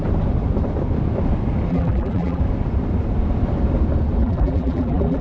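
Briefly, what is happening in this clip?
Steady low rumble of a vehicle driving, tyre and road noise over a running engine, with scattered faint clicks and rattles.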